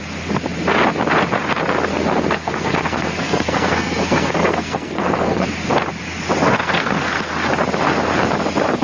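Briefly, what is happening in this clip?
Patrol boat running at speed: a steady low engine drone under the rush of wake spray along the hull.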